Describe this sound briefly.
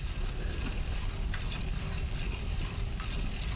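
Bicycle being ridden along a paved path: a steady low rumble of wind and tyres, with scattered light clicks and rattles from the bike.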